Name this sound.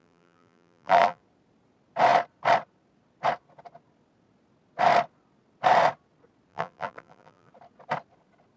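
sewing machine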